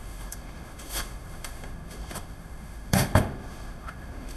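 Knife scraping and cutting along a giant lobster's shell on a wooden cutting board: scattered clicks and scrapes, with two loud knocks in quick succession about three seconds in.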